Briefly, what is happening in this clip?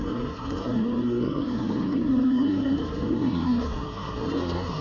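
KTM two-stroke enduro dirt bike engine pulling away and accelerating, its pitch repeatedly climbing under throttle and dropping back at each shift or easing off.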